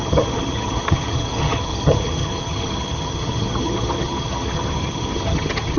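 Night insect chorus: a steady, high-pitched trilling. A few faint knocks come through it, and there is a short rustle near the end.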